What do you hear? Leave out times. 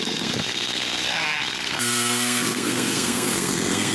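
Gas chainsaw running.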